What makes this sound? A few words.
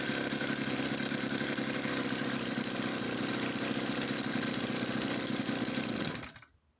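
chainsaw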